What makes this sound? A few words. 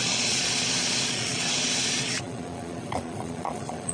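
drill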